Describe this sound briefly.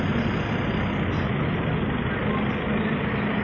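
A road vehicle's engine running steadily with a low hum, over a steady rushing noise.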